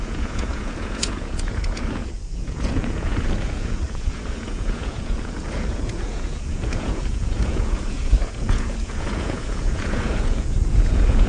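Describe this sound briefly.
Mountain bike riding down a dirt and gravel trail: wind buffeting the camera microphone with a low rumble, over the tyres on loose ground and the clicks and rattles of the bike on bumps.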